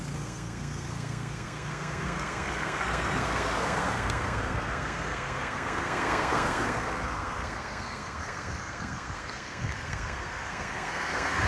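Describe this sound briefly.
Road traffic: cars passing one after another, each a whoosh that swells and fades, over a steady low rumble.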